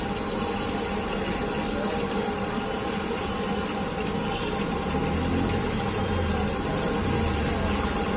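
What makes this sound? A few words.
street traffic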